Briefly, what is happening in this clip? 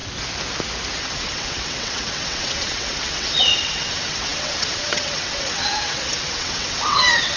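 Garden birds chirping in short, scattered calls over a steady hiss of falling rain.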